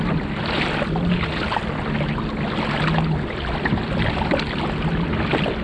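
Pedal-drive fishing kayak moving along, water swishing at the hull. A low hum from the pedal drive swells about once a second, with a few faint ticks.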